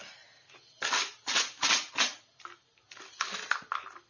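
Clear plastic packaging being handled, giving a run of short crinkling rustles about a second in and another cluster around three seconds in.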